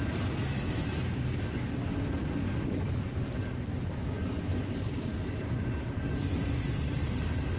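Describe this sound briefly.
Double-stack container train's well cars rolling past close by: a steady low rumble of steel wheels on the rails.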